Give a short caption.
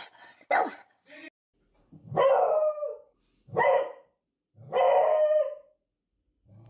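Dogs barking in a string of separate barks.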